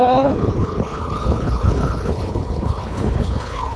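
Motorcycle running while riding along a rough dirt road, with wind on the microphone and a steady low rumble; a brief voice at the very start.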